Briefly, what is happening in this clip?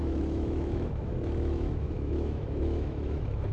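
Pit bike's small single-cylinder engine running under throttle, its pitch rising and falling as the rider opens and closes the throttle.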